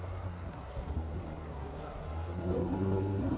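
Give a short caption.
City street traffic.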